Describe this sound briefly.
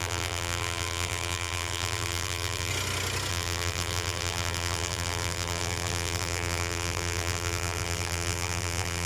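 Mahindra 7250 50 hp tractor's diesel engine running steadily under load while it drives a rotary tiller through a flooded paddy field.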